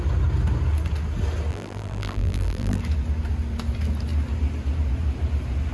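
A steady, fluctuating low rumble, with a few light knocks from coconuts shifting in a heap as they are raked down with a bamboo pole.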